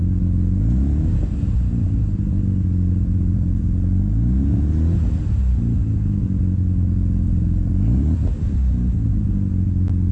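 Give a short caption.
Mazda RX-7 FD's twin-turbo 13B rotary engine, heard at the exhaust, blipped to low revs (up to about 2,700 rpm) over and over.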